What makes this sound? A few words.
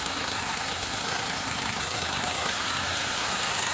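tractor engine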